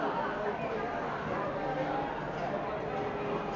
Fruits and vegetables wholesale market
Sony Hi-MD MZ-RH1 +Sony ECM-MS907
8 March 2012, 06:02